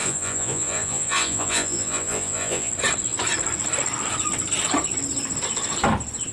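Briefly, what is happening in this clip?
Hands working on a small soybean grinder's metal housing and pulley: a run of small clicks and scrapes.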